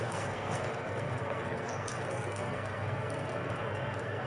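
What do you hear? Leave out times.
Steady hum of a commercial kitchen's background.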